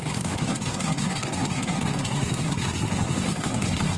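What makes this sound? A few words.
drag car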